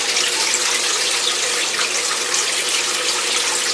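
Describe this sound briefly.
Steady rushing water in a terrapin tank, unchanging throughout, with a faint steady hum underneath.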